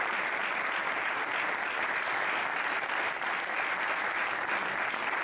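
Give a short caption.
Audience applauding steadily, many hands clapping in a long, unbroken ovation.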